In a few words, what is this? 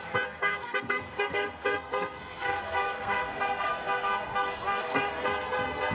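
car horn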